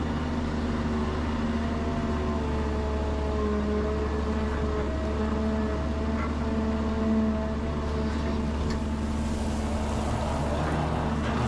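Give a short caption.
Caterpillar 320 GC excavator's diesel engine running steadily under hydraulic load while it digs, swings and dumps soil, its pitch shifting a little as the load changes. Short scraping and clattering from the bucket and falling earth come several times.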